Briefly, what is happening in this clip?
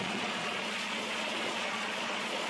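Electric pressure washer running, its water jet hissing as it sprays into a car's engine bay.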